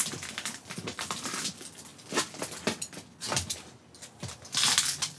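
Footsteps crunching and crackling irregularly over broken debris on the floor of a derelict railway carriage's corridor, with a louder rustle a little past four seconds in.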